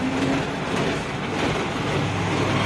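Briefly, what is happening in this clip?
Mitsubishi Fighter truck's diesel engine running steadily, heard from inside the cab.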